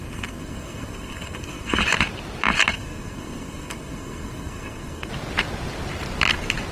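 African grass rats nibbling and scratching at a GoPro's housing: short bursts of scraping clicks about two seconds in and again just under three seconds in, the loudest, then once more near the end, over a faint hiss.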